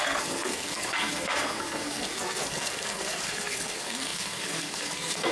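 Water running into a kitchen sink, with dishes clinking and clattering as they are handled; a louder clatter comes near the end.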